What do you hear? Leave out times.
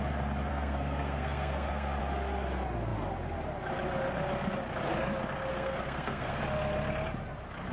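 Kubota L4708 tractor's diesel engine working under load as it pushes and levels soil, its pitch wavering up and down as the load changes.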